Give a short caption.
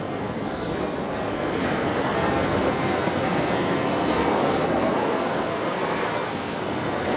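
Ocean surf breaking and washing up the sand in a steady swelling and ebbing rush.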